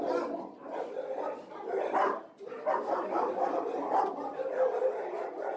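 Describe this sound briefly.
Kenneled shelter dogs barking and yelping, many at once and without a break.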